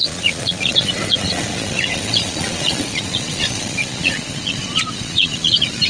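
Francolin chicks giving faint, short high peeps, scattered irregularly over a quiet background hiss.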